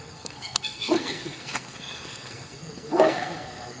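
Macaque calls: two short cries, one about a second in and a louder one just after three seconds, over a steady high drone of forest insects. A few sharp clicks come just before the first call.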